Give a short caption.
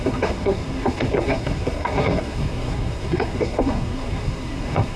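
Irregular light metallic clicks and clinks of a Kawasaki ZZR1400's roller drive chain being handled and fed around its sprockets.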